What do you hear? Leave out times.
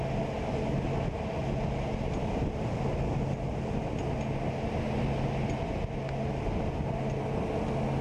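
Jet boat engine running under way: a steady, loud drone over the rush of water and wind.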